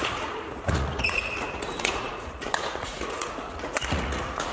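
Badminton rally: sharp racket strikes on the shuttlecock and heavy footfalls on the court floor, two of them thudding loudly about a second in and near the end, with a couple of short high shoe squeaks.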